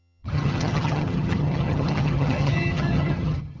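Water splashing as a swimmer thrashes in a pond, heavily overlaid by wind buffeting the microphone, with a brief shout about three quarters of the way in. It starts suddenly after a short silence and drops off just before the end.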